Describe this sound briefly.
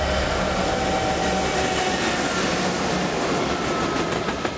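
Broad-gauge train passing close by at a level crossing.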